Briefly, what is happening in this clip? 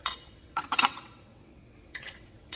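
Scattered light metallic clicks and clinks as battery terminal bolts, washers and ring-terminal wires are taken off a motorized dolly's batteries.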